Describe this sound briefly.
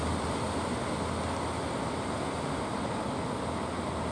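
Steady wash of breaking surf with the low hum of a fishing boat's engine as it motors in through the waves.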